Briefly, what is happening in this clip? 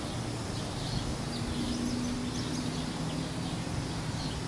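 Outdoor ambience: birds chirping in many short, quick, repeated calls over a steady low background hum.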